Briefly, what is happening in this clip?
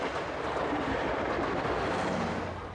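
Inspection train passing close by on the rails.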